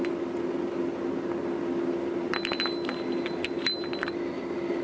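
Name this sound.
gears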